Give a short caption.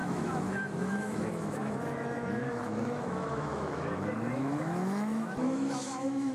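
Several folkrace cars racing, their engines revving up and falling back again and again through the corners, with more than one engine audible at once.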